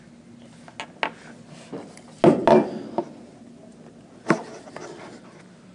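Handling noise of small plastic parts on a hard tabletop: a scattering of short clicks and knocks as a plastic straw is fitted onto an air duster nozzle, the loudest a double knock about two seconds in.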